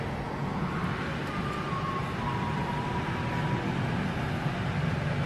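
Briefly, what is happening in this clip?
Electric drive of a P&H welding positioner running steadily with a low hum.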